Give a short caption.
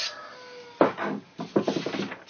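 Hands rubbing and smoothing a paper pattern down onto a hardboard sheet, with rustling and scraping of paper against board.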